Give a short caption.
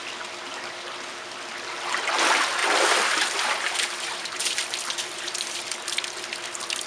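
Swimming-pool water splashing and lapping as a golden retriever swims.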